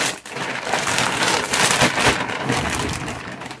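Plastic poly mailer bag crinkling and rustling as it is handled, in irregular crackles.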